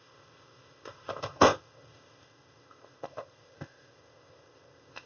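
Steel spatula scraping and clinking against a kadai while crumbly fish puttu is scooped out, a handful of scattered knocks, the loudest a little under one and a half seconds in.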